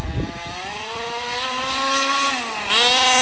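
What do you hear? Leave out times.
Small two-stroke petrol engine of a 1/5-scale HPI Baja 5B RC buggy, a 7.5 hp swap, revving high as the buggy drives.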